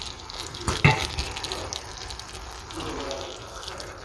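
Chicken legs in ketchup and soy sauce faintly sizzling in a pan on low heat, with one knock about a second in as a wooden spatula moves the pieces.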